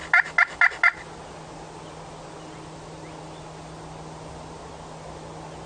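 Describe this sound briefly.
Wild turkey yelping.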